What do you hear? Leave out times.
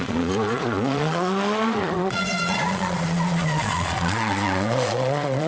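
Rally cars' engines at full revs, the pitch climbing and falling with each gear change and lift off the throttle.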